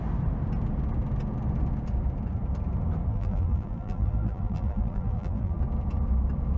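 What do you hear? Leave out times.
Old Volkswagen bus driving, heard from inside the cab: a steady, loud engine drone with road noise and a few light rattles and clicks.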